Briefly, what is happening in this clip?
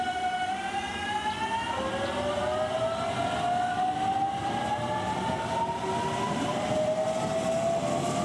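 A JR Kyushu 813 series electric train pulling away and accelerating.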